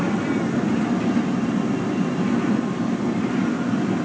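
Steady low roar of a glassworks floor: the furnaces, glory holes and their blowers running continuously.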